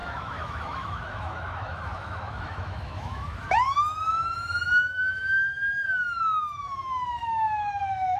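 Emergency vehicle siren. A faint, fast up-and-down yelp gives way about three seconds in to a loud wail that rises, falls slowly and rises again, over a steady low rumble.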